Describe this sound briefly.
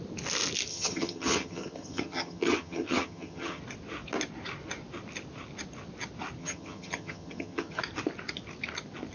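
Crisp, flaky palmier carré pastry being bitten and chewed close to the microphone: a run of sharp crunches and crackles.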